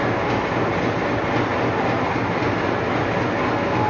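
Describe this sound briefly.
GE U18C (CC 201) diesel-electric locomotive idling at a standstill, its V8 diesel engine running with a steady low drone.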